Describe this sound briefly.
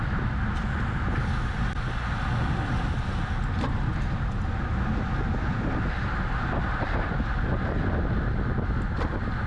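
Steady wind rush buffeting the microphone of a camera on a road bicycle moving at racing speed, deep and unbroken.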